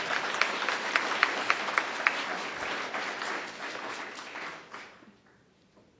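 Audience applauding, with a few loud single claps standing out in the first two seconds; the applause dies away about five seconds in.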